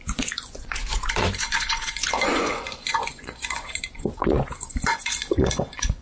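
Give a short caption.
Close-miked chewing of a frozen rice-cake ice cream (Baskin-Robbins ice jeolpyeon with white bean paste): steady wet chewing with many short sharp mouth clicks throughout.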